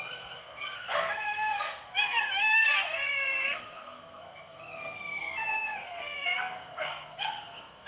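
Hunting dogs yelping and howling on a wild boar chase: long, high, wavering cries, several overlapping in the middle, giving way to short yelps near the end.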